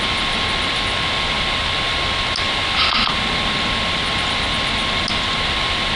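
A few sharp clicks over a steady hiss and a faint steady tone: one click, a quick double click about half a second later, and one more click about two seconds after that.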